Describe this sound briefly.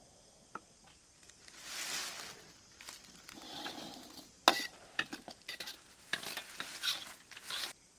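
A metal ladle stirring and scraping in a steel wok of pork and vegetables, with sizzling. Two soft swells of stirring come first.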